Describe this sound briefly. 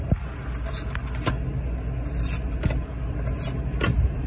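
Pokémon trading cards being flipped through by hand: a dozen or so short, crisp card flicks and slides, irregularly spaced, as each card is pulled off the stack.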